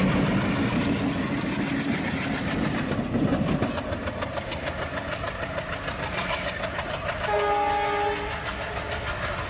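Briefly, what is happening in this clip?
Twin ALCO diesel locomotives running under heavy load, their engines loud and steady with wheels clattering over the rail joints.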